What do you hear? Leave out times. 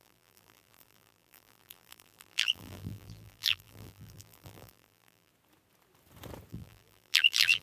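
Eurasian tree sparrows chirping in short bouts of quick, high calls.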